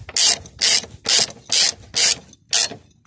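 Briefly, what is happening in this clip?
Socket ratchet wrench tightening a nut on a moped's wheel hub.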